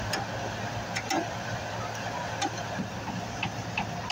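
A handful of irregular, sharp metallic clicks and ticks as a screwdriver works screws out of a flat screen TV's sheet-steel back cover, the loudest a little over a second in and a few more near the end.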